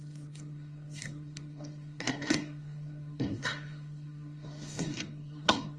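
Light clicks and taps of kitchen utensils being handled while spices are measured into a bowl of marinating fish, over a steady low hum.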